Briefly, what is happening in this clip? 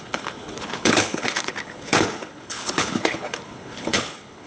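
Plastic VHS cassettes clacking and knocking as they are handled and set down.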